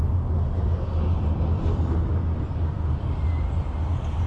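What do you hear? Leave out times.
Road traffic: cars passing close by on a multi-lane road, a steady rumble of engines and tyres that swells as vehicles go past.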